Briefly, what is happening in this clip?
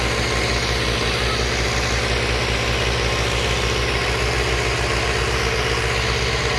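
Farmtrac 6060 tractor's 60 hp diesel engine running steadily under heavy load as it pulls two disc harrows through tilled soil. The engine holds a constant note without labouring, pulling the double harrow easily.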